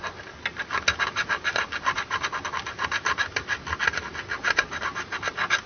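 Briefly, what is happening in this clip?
Rapid back-and-forth scraping and rubbing at the top of a chip on a circuit board, clearing flux residue so its marking can be read.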